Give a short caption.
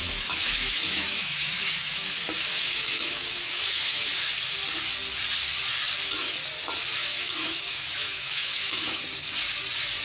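Chicken pieces and chopped garlic sizzling steadily in hot oil in a steel wok while a spatula stirs and turns them, knocking and scraping against the pan in scattered sharp taps.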